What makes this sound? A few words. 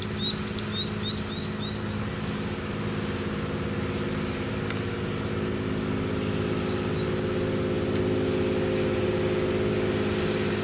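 ship engine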